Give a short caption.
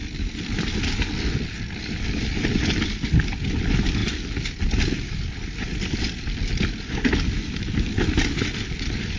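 Kona Process 153 full-suspension mountain bike descending a dirt trail. The tyres rush over dirt and roots while the chain and frame give a constant rattle of small clicks and knocks.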